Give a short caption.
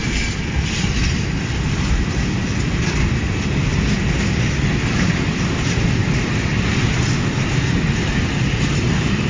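Freight train of tank wagons rolling past close by: a steady rumble of steel wheels on the rails, with irregular clicks as the wheels pass over the rail joints.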